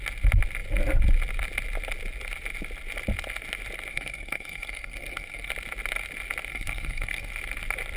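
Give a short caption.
Underwater ambience heard through a submerged camera: a steady hiss with a fine crackle of many small clicks.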